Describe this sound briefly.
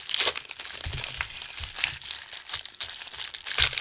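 Foil trading-card pack wrappers being torn open and crumpled by hand, a continuous irregular crinkling with many sharp crackles.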